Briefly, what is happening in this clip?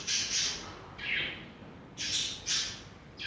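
A bird squawking and chirping in short calls, bunched in groups of two to five and repeated throughout.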